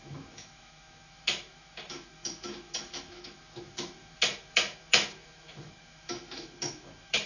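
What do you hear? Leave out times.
Steel puck being tapped down with a light hammer to seat it squarely in a three-jaw lathe chuck: sharp metallic taps in quick runs of several.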